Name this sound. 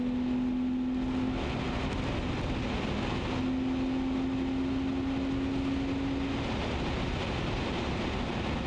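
car engine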